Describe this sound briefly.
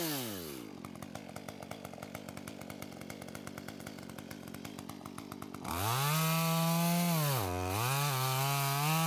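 Chainsaw running at high revs and cutting, its pitch sagging and recovering again and again under load.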